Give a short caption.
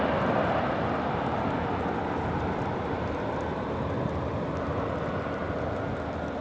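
Landing Embraer regional jet's twin turbofan engines on approach with gear down.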